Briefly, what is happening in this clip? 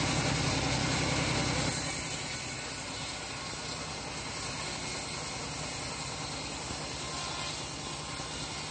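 Homemade band sawmill running steadily as its blade cuts lengthwise through a teak log.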